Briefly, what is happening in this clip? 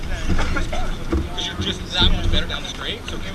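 Briggs & Stratton LO206 kart engine, a single-cylinder four-stroke, running steadily at low revs with its pitch unchanging.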